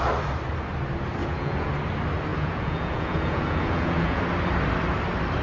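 City traffic noise: a steady rumble of road vehicles with a faint engine hum, slowly building.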